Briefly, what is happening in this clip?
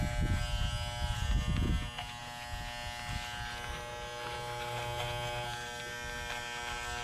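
Corded Wahl electric clipper buzzing steadily as it trims the fur on a dog's paw.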